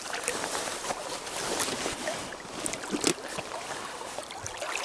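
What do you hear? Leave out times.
River water flowing and lapping close by, a steady noisy wash with small swells and a few faint ticks.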